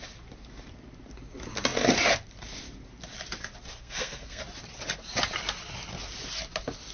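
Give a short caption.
A sealed cardboard case of trading-card boxes being torn open and unpacked: irregular ripping and rustling of tape and cardboard with scattered clicks and knocks.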